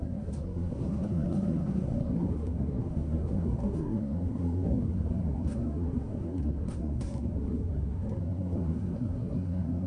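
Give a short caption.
Inside the cabin of a moving coach: the steady low drone of its engine and road noise.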